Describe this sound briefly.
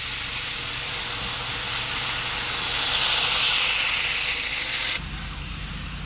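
Vehicle engines idling steadily with a low, even hum.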